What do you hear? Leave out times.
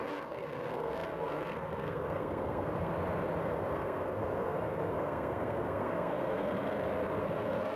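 RAF Eurofighter Typhoon's twin EJ200 turbofan jet engines: a loud, steady rushing jet noise as the fighter flies its display.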